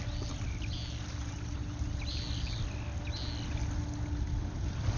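Small waves lapping at the edge of a shell beach over a low rumble, while a bird gives a run of short rising-and-falling chirps, about two a second, that stop about three and a half seconds in. A faint steady hum runs beneath.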